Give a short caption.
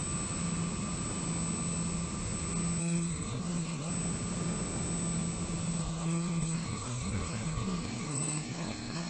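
Electric motors and propellers of an RC model airplane, heard through its onboard FPV camera: a steady drone with a high whine and rushing wind, its pitch shifting slightly a few times.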